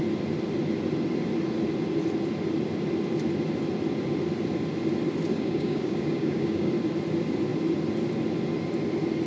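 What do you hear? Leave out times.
Jet airliner's engines running steadily, heard inside the passenger cabin: an even rushing noise with a constant hum underneath.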